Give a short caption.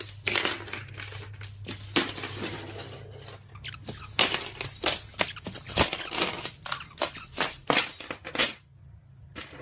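Caique at play, setting off fast, irregular clinking and clattering of small hard objects, like coins or keys rattling.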